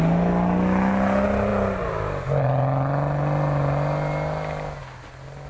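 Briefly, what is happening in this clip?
Nissan Patrol SUV engine revving hard as it drives past and climbs a snowy track.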